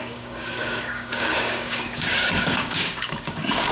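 Handling noise of electrical wires and plastic wire nuts being stuffed into a plastic wall switch box behind a dimmer switch: rustling and scraping, with a few sharp plastic clicks about two and a half seconds in, over a faint steady hum.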